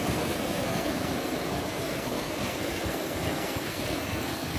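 Sea waves breaking and washing through shallow surf, a steady rush of water.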